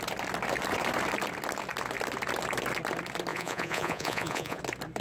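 Crowd applauding: many hands clapping irregularly, thinning slightly near the end.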